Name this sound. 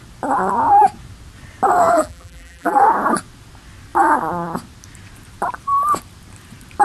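dog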